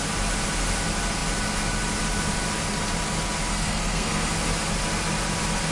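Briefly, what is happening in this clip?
John Deere S670 combine running steadily while harvesting wheat: a constant low engine drone with machinery hum, a few steady whining tones and an even high hiss.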